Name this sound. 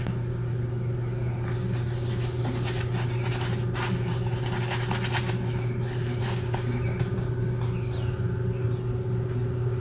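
paintbrush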